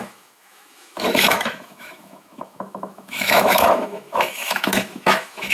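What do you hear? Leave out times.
Handling noise from putting together a foam-board toy car: plastic wheels being pushed onto their axles, with irregular bursts of rubbing and scraping of foam board and plastic parts and scattered clicks.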